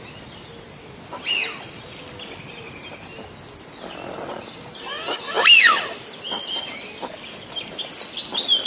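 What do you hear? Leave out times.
A flock of ducks, among them Eurasian wigeon, calling on the water.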